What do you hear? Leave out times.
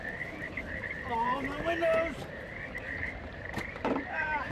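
A chorus of frogs calling steadily in a fast pulsing trill, with a few other wavering calls breaking through now and then and a few short clicks.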